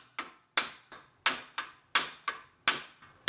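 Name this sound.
hammer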